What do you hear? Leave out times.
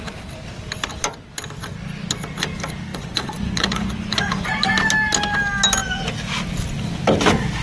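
Sharp, irregular metal clinks and taps of open-end wrenches on the bolts, spring bracket and diaphragm housing of an Airman air compressor's regulator as the diaphragm is being changed, with the compressor not running.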